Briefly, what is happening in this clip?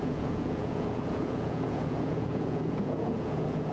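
Vintage railcar's engine running steadily under way, with the rumble of its wheels on the track; a steady drone with no change in speed or pitch.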